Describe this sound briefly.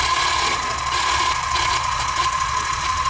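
Film projector running: a steady mechanical rattle with a constant whine through it.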